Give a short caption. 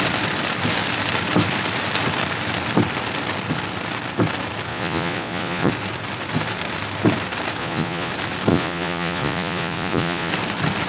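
Heavy rain drumming on a car's windshield and body, heard from inside the cabin.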